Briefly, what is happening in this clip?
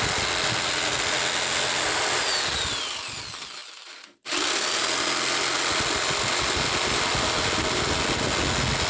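Electric jigsaw cutting a small wooden board, its motor running steadily with two brief dips.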